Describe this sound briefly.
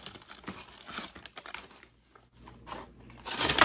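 Close-miked eating of Popeyes fried food, with chewing and crunching. Paper fry bags rustle as they are handled and the fries are shaken out, giving several louder noisy stretches, one of them short and sharp. A steady low hum runs under it all.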